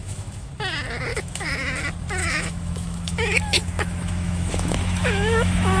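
Baby macaque calling repeatedly, a string of short high cries, the last few dipping and then rising in pitch. A few sharp snaps of twigs come near the middle.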